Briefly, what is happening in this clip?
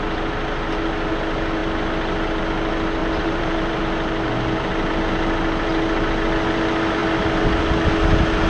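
Campervan engine running at idle.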